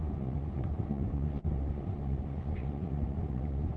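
Steady low rumbling background noise with no distinct events, briefly cutting out about one and a half seconds in.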